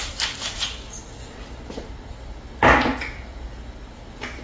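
A few faint clicks at the foil pan, then one sharp knock about three seconds in, the loudest sound, as a salt container is set down on the stone countertop.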